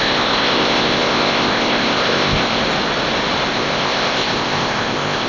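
Steady rushing of strong wind and choppy lake waves breaking with white water along the shore.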